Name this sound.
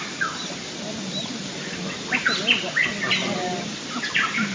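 bird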